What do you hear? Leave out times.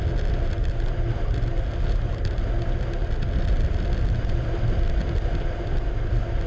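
Twin outboard motors of a tow boat running steadily under load, buried in a loud low rumble of wind and rushing water.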